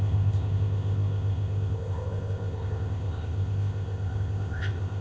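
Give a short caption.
A steady, unchanging low hum.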